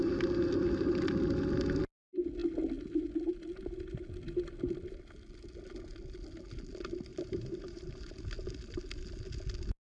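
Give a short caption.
Underwater sound picked up by a diving camera: the steady hum of a boat engine running in the water, with scattered sharp crackling clicks typical of snapping shrimp on a coral reef.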